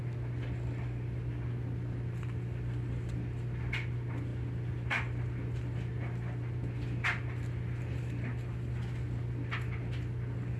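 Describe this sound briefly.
A cat playing with a dangled feather.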